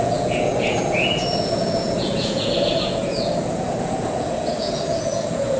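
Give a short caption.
Recorded nature ambience from a museum diorama's playback: scattered bird chirps over a steady, wavering drone.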